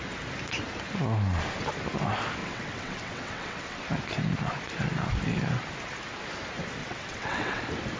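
Steady rain ambience, with a few short, low pitched grunts about a second in and again around four to six seconds.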